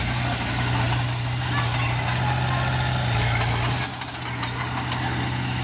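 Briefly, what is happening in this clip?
Small crawler bulldozer's diesel engine running steadily while the machine pushes loose soil with its blade, with fine clatter from the steel tracks. The engine note dips briefly a few times as the load changes.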